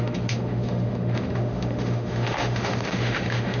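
Plastic shrink-wrap on a trading-card box being slit with a small blade and pulled off: crinkling and crackling with a few sharp clicks, busiest about two and a half seconds in.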